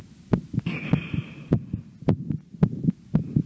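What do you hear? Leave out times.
A woman's heartbeat, fast and regular after a workout: a steady train of low thumping beats.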